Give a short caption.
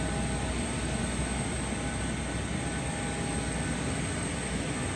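Steady hum inside a Boeing 737-800 cabin.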